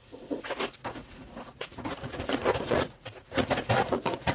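Irregular clicks, rattles and knocks of plastic and sheet-metal parts being worked loose inside a heat-pump tumble dryer as its condensate water tray is pulled out. A sharper knock comes about three seconds in.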